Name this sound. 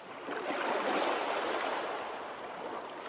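sea waves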